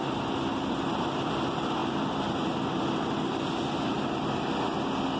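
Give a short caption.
Steady street traffic noise with a low, even engine hum from an idling transit minibus and cars passing close by.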